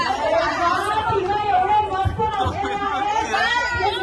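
Overlapping chatter of several voices talking at once, with two low thumps a little past halfway.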